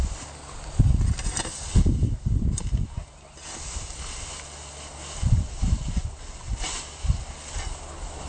Sound of hoe cleaning weeds, São Sebastião da Grama - SP, Brasil - Sound of hoe cleaning weeds
Paisagem Sonora:
This soundscape archive is supported by Projeto Café Gato-Mourisco – an eco-activism project host by Associação Embaúba and sponsors by our coffee brand that’s goals offer free biodiversity audiovisual content.
Recorded with a Canon DlSR 5d mark II
We apreciare a lot your visit here. Have fun! Regards
Região Sudeste, Brasil, 17 February 2022, 14:30